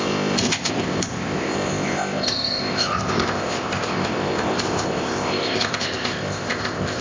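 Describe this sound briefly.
Steady railway-station background noise with a low hum.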